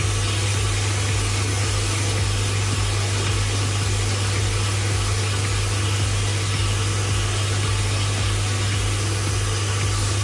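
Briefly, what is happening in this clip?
Pressure sprayer misting water into a tarantula enclosure to raise its humidity.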